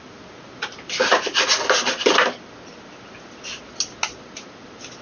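Trading cards handled by hand: a faint scraping and rustling lasting about a second and a half, starting about half a second in, then a few light clicks.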